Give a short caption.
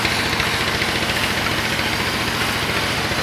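A small engine running steadily, with a fast, even pulse, and water sloshing as wooden gold pans are swirled in a shallow river.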